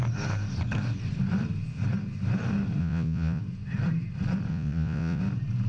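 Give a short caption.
Supercharged burnout car's engine held at high revs during a burnout.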